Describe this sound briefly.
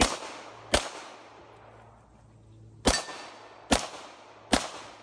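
Pistol shots, ten in all.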